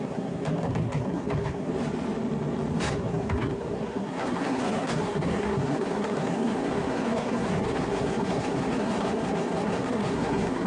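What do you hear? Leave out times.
A steady hum with several tones in it, broken by a few sharp clicks and small cracks as a heated palette knife is worked into the animal-glue seam between a double bass's back and ribs, prying the joint apart.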